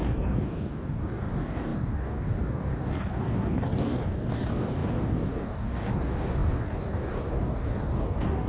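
Wind buffeting a GoPro's microphone as the skier runs downhill at about 65 km/h: a steady, loud, low rumble. Brief brighter hisses come through now and then, the skis sliding over groomed corduroy snow.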